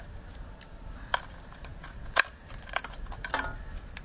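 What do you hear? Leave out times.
A kitchen knife knocking and scraping against a small metal pot as mud crab pieces are cut and handled in it: irregular sharp clicks and clinks, some with a brief metallic ring.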